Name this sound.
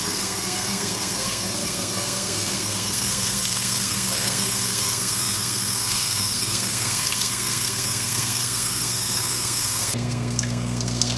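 water tap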